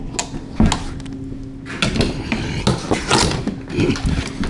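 Handling noise from a camera being carried around: irregular sharp knocks and clicks, about a dozen, over a faint steady hum.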